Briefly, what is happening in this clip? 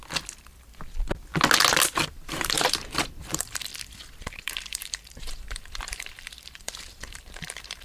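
Thick, soft slime with small beads worked by hand: poked, stretched and pulled apart, giving a run of sharp clicks, pops and crackles.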